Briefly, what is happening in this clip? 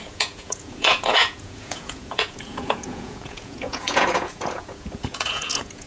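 Handling noise from reassembling a small brushed DC spindle motor: scattered light clicks and knocks of its metal parts.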